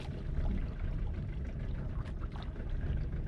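Water sloshing and splashing against a small fishing boat's hull, over a steady low rumble of wind and motor.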